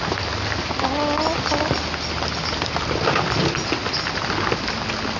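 A chicken roosting in a tree gives a short, soft call of a few notes about half a second in, over steady rain with a few scattered taps.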